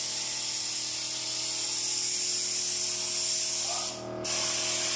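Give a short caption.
Compressed-air paint spray gun hissing as paint is sprayed through a stencil onto a wall, in long spurts as the trigger is pulled and released.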